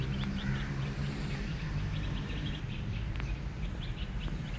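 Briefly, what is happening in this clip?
Birds chirping over a steady low hum.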